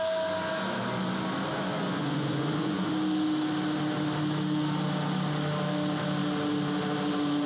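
Dodge Turismo Carretera race car's V8 engine running hard on a chassis dynamometer. Its revs drop about half a second in, then it holds a steady, slightly rising pitch.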